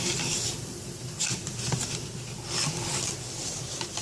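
Thick card flaps and pages of a children's lift-the-flap board book being handled and turned: a few short papery rustles and scrapes, the sharpest about one and a half seconds in, more around three seconds in, and a small click near the end.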